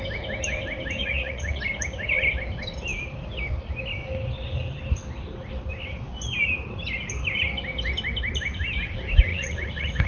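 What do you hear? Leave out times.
Several birds chirping and singing, with repeated fast trills.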